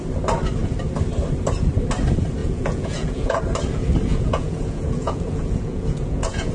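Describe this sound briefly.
Steel ladle stirring and scraping chopped onions, garlic and ginger in a metal kadai, with frequent sharp clinks of the ladle on the pan over a steady frying sizzle.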